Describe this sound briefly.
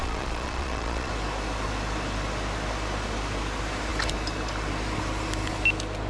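Steady low mechanical drone of a fish-pond aerator running and churning the water.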